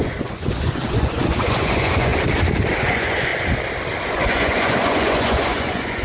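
Wind gusting on the microphone, easing after about halfway, over the steady rush of small waves on the shore.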